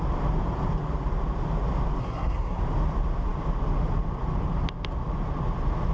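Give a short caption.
A 1972 Datsun 240Z's inline-six engine running hard on a track lap, heard from inside the cabin with wind and tyre noise.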